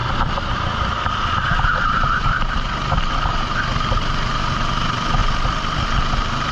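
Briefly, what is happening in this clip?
A 14 hp rental kart's engine running, its note rising and falling with speed.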